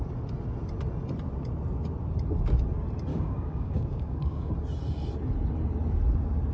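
Car interior road and engine noise while driving: a steady low rumble, with a few faint clicks and a short hiss about four and a half seconds in.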